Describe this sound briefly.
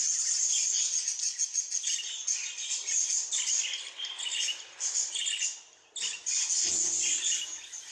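Budgerigar chattering and chirping without a break: a fast, high stream of chirps and warbles.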